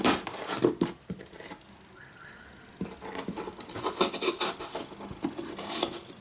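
Small kitchen knife cutting a firm apple on a plastic cutting board: crunching cuts and taps of the blade on the board. The cutting comes in two spells, with a quieter pause about one and a half seconds in.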